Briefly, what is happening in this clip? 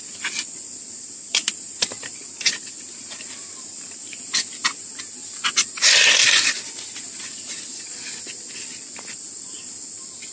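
Small clicks and taps of hands handling a small circuit board, wire and a marker pen on a styrofoam block.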